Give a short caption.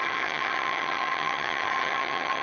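Heat gun running steadily, blowing hot air across wet epoxy resin: a constant rush of air with a steady whine from its motor, swelling a little now and then as it is moved over the pour.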